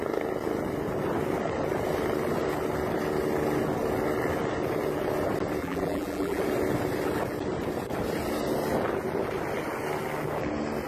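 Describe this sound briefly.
Twin-turbine Eurocopter EC145 helicopter running loud and close, its rotor and turbines at a steady pitch while it hovers with a skid set on the snow slope.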